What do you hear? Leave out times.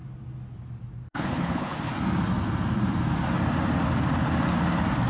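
Car driving.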